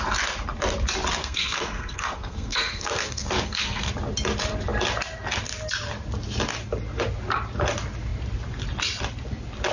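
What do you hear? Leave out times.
Close-miked chewing and crunching of fried quail, a dense run of quick crackling clicks and wet mouth sounds.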